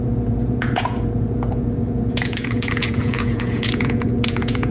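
Aerosol can of Krylon matte sealer being handled and shaken, its mixing ball rattling in rapid irregular clicks from about two and a half seconds in, after a couple of single clicks. A steady low hum runs underneath.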